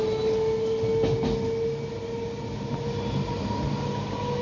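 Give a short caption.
Train running, heard from inside the carriage: a steady low rumble with a thin whine that slowly rises in pitch.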